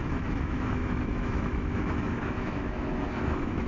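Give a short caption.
Yamaha R1M's crossplane inline-four engine through an SC Project exhaust, running at speed with its note slowly sagging.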